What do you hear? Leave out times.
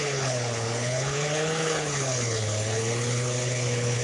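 Stihl gas cut-off saw on a walk-behind cart, its two-stroke engine running at high speed as the blade cuts asphalt.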